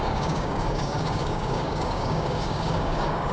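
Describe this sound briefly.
Steady road and engine noise heard inside the cabin of a moving car, a low, even rumble without pauses.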